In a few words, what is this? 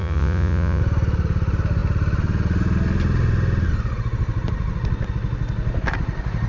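motorcycle engine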